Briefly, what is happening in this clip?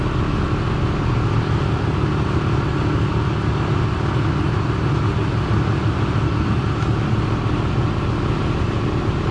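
A steady low mechanical drone that does not change.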